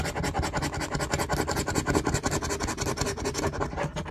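A coin scratching the coating off a scratch-off lottery ticket in rapid, steady back-and-forth strokes, about ten a second.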